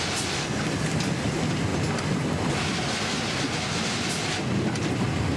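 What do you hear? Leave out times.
Metre-gauge Harz railway train rolling downhill, its wheels clattering steadily over the rail joints with a continuous rumble.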